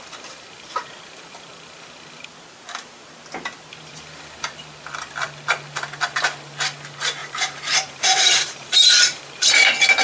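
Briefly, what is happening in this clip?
Clicks, small knocks and scraping as an outboard lower unit's water pump housing is worked loose by hand and slid up the driveshaft off the impeller.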